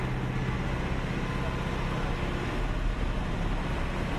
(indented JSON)
{
  "title": "berlin: friedelstraße - the city, the country & me: sewer works",
  "date": "2013-08-20 16:29:00",
  "description": "two excavators in action\nthe city, the country & me: august 20, 2013",
  "latitude": "52.49",
  "longitude": "13.43",
  "altitude": "46",
  "timezone": "Europe/Berlin"
}